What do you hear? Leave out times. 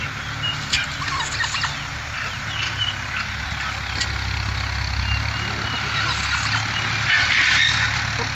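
Domestic turkeys calling: short high notes and scattered clicks.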